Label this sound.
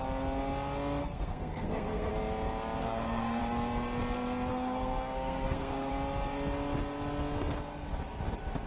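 car engine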